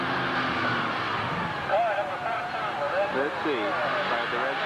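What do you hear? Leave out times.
Porsche 911's air-cooled flat-six revving up and down on an autocross run, its pitch climbing and falling again and again with throttle and gear changes, with tyres squealing through the corners.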